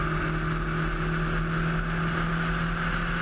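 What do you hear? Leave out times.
Spec Racer Ford race car's engine at racing speed, heard from inside the cockpit over steady wind and road hiss.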